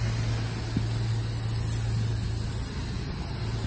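Steady hiss of a hand-pump sprayer misting foaming coil cleaner onto a heat pump's outdoor coil, over a constant low hum.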